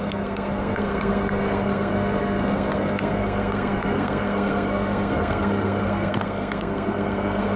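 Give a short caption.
Steady low electrical hum from running aquarium equipment, with a few faint clicks.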